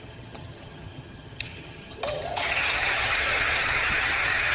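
A snooker cue tip strikes the cue ball with a sharp click about one and a half seconds in; about half a second later audience applause breaks out and keeps going.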